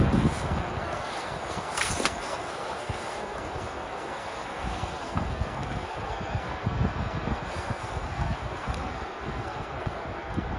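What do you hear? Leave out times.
Wind buffeting the microphone in irregular low gusts, over a steady hiss of wind through the grass and pines.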